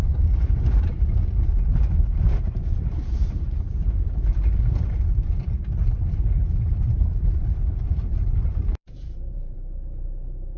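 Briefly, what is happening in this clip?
Inside the cabin of a 2016 Mazda CX-5 driving slowly over a rough dirt forest track: a steady low rumble of tyres, suspension and engine.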